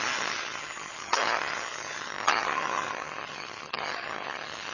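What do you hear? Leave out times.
Ice hockey play on an indoor rink.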